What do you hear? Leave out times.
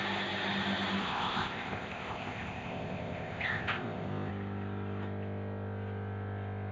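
Workshop machine processing agarwood, its motor humming steadily.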